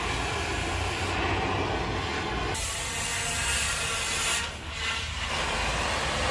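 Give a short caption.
Oxy-acetylene cutting torch running with a steady hiss as its flame and cutting-oxygen jet cut through a steel tube.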